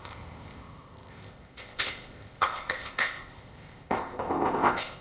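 A spoon clinking against a bowl three times, about half a second apart, then about a second of rustling as powdered sugar goes into the bowl.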